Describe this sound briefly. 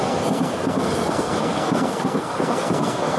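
Diesel-hauled freight train approaching and passing.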